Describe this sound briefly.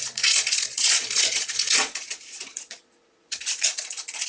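Foil trading-card packs being torn open and crinkled by hand, in three bouts of crackling with short pauses between them.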